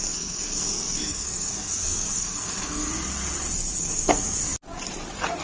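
A steady high-pitched hiss that stops abruptly at an edit about four and a half seconds in. A quieter background with faint clicks follows.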